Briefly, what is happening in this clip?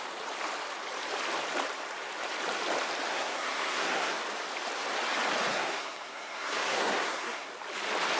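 Small surf waves breaking and washing up onto a sandy beach.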